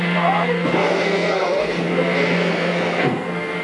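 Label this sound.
machine hum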